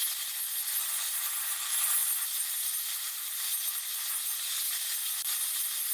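Spinning table saw blade shaving the edge of a wooden disc as the disc is turned against it: a steady hissing grind of wood being trimmed, with the saw's whine underneath.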